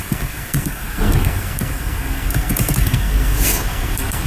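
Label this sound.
computer keyboard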